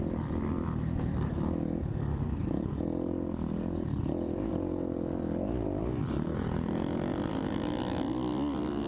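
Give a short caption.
Motocross dirt bike engine revving hard, rising and falling in pitch as the rider opens and rolls off the throttle and shifts gears around the track.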